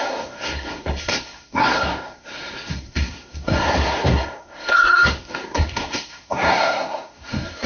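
A person bear-crawling on a floor: soft, irregular thuds and scuffs of hands and feet landing about once a second, with one short, sharp high tone about four and a half seconds in.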